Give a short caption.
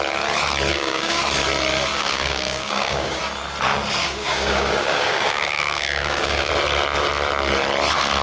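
Radio-controlled helicopter flying 3D aerobatics: its rotor and drive whine rises and falls in pitch over and over, with sharp blade swishes as the manoeuvres load the rotor.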